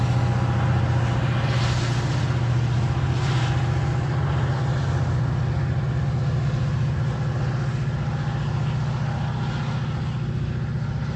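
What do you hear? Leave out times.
Metra MP36PH-3S diesel locomotive pushing a commuter train away from the station, its prime mover working hard under load in a deep, steady drone that eases only a little as it draws off.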